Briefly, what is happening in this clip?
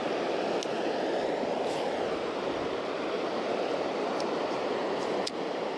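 Steady rush of creek water running over rocks.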